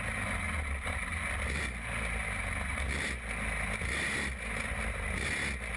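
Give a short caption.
Small go-kart engine running hard under the onboard microphone.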